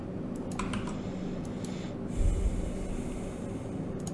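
A few scattered, faint clicks from a computer mouse and keyboard. About halfway through comes a breath near the microphone, a soft hiss lasting a second or so.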